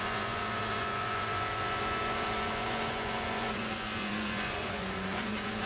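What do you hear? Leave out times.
Onboard sound of a Lola sports racing car's engine held at steady high revs at full speed.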